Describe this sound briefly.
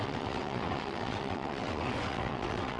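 Big Thunder Mountain Railroad mine-train roller coaster running on its track, heard from aboard the train.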